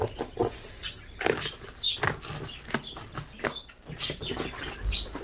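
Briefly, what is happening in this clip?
Packaging being handled during an unboxing: irregular rustling and clicks.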